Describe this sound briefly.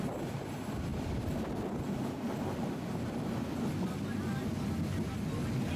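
Meter-gauge passenger train running along the track, heard from a carriage window: a steady rumble of wheels on rail with occasional clacks.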